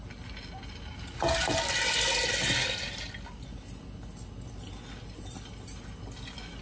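Soaked urad and chana dal poured from a ceramic bowl into water in a clay pot: two sharp clicks as the pour begins, then a splashing rush of lentils into the water for about two seconds, fading, followed by a few light taps as the last lentils are scraped in.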